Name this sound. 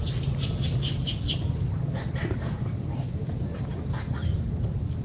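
animal calls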